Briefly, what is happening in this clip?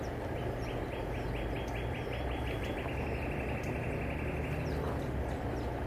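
Wind rumbling on the microphone, with small birds chirping.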